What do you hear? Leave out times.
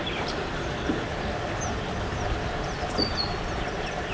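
Wind rumbling on the microphone, with birds chirping in the background.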